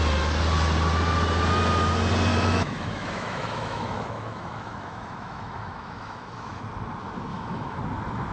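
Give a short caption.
Motor traffic noise with a heavy engine running.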